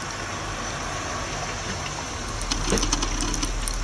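Kitten sucking and nibbling on its own paws: small wet clicks about three seconds in, over a low steady hum.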